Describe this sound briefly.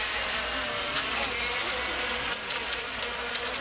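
Several small electric ECO Mini racing model boats running together: a mix of high-pitched buzzing motor whines, each drifting up and down in pitch as the boats turn and pass.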